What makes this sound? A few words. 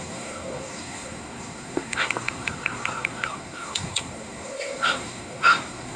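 animal call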